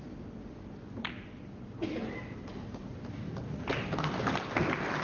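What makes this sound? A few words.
snooker balls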